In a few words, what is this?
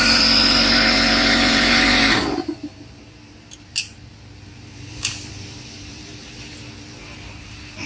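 power tool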